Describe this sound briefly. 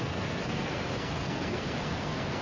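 Steady, even rushing noise with no clear calls or tones.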